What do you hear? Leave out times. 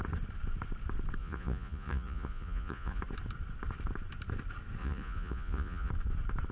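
Mountain bike riding over slickrock and a rocky, dusty trail, heard from a camera on the rider: wind rumbling on the microphone, with frequent clicks and rattles of the bike and tyres on rock.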